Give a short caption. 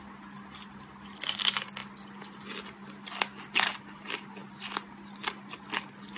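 Deep-fried, flour-battered crab being bitten and chewed close to the microphone: many short, crisp crunches of the fried coating and shell.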